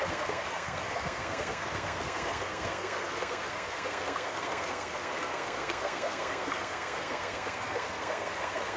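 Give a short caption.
Small trout stream running fast over rocks where it spills out between concrete walls: a steady, even rush of splashing water.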